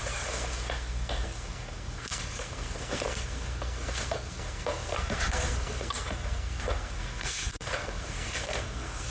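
A small cream handbag being handled: scattered soft rustles, creaks and light taps as the bag, its long straps and its hang tag are moved about, over a low steady hum.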